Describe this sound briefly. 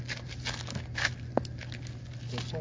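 Scattered clicks and crackles over a steady low hum.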